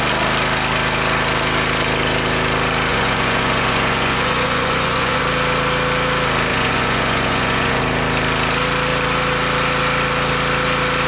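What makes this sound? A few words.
pressure washer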